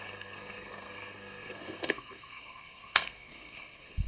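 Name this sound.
washing machine motor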